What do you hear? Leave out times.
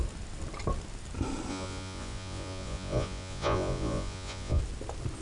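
Scattered light clicks and knocks from the crankshaft and conrod of a stripped GX200-clone single-cylinder engine being turned by hand, with its parts handled on the bench.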